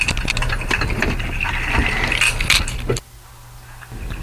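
Jangling, rattling clicks over a steady hum, cutting off abruptly about three seconds in and leaving a faint hiss.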